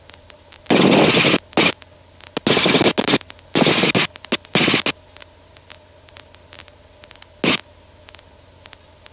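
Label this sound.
helicopter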